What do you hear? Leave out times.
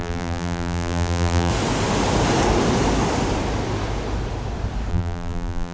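Surf breaking and washing up a beach, rising and falling in repeated swells, with wind buffeting the microphone.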